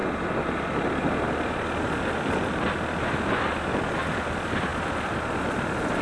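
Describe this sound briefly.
Steady rush of wind and road noise from a moving vehicle.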